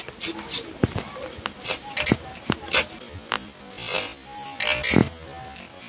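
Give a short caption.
Small carving knife cutting and picking out the sound window of a wooden bird call, heard as faint, irregular scratches and ticks of the blade in the wood.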